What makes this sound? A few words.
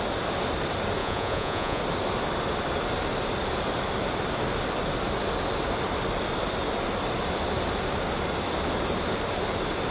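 ambient noise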